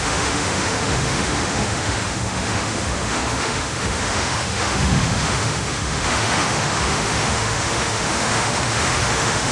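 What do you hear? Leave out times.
Storm-force wind blowing across a sailing yacht, buffeting the microphone, with the wind-torn sea rushing around the boat: a loud, steady, unbroken roar of wind and water.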